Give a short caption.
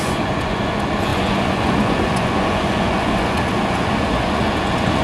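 Steady cabin running noise of an E2-series Shinkansen at high speed: a dense rumble and rush of wheels and air with a constant low hum, and a few faint brief ticks.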